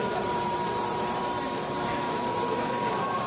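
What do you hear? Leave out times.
CNC milling machine cutting a metal part under flood coolant: a steady machining noise with several steady high whines from the spindle and cutter over a hiss of coolant spray.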